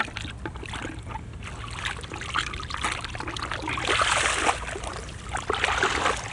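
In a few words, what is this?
footsteps in water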